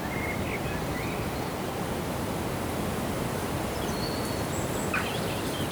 Fermignano PU, Italia - Sosta nel sentiero
Ho usato uno Zoom H2n con il filtro antivento nuovo di pacca.
29 March 2018, 11:00